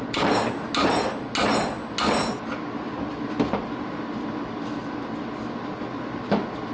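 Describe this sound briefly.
Hammer striking a wrench on a seized, rusted exhaust-manifold nut to jar it loose.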